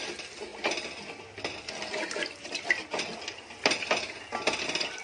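A spatula stirring chicken pieces in liquid in an aluminium pot, knocking and scraping against the pot's sides and bottom in irregular clicks and knocks.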